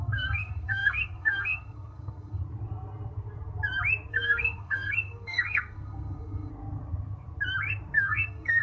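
Male cockatiel whistling: three runs of quick, sweeping whistled notes, three or four notes to a run, a few seconds apart, over a steady low hum.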